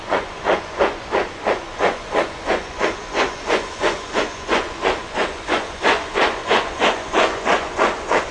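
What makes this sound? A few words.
steam locomotive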